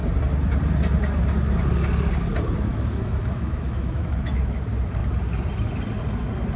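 Street traffic: a motor vehicle engine running steadily close by as a low rumble, with scattered light clicks and taps over it.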